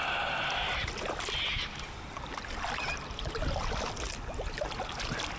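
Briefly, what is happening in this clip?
Fishing kayak moving through water.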